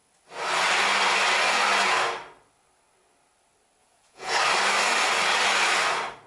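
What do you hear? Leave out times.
Ball screw and linear bearings of a CNC router's X axis running at full speed as the carriage traverses 800 mm at 30 m/min, its servo at 3,000 rpm on a 10 mm-lead ball screw.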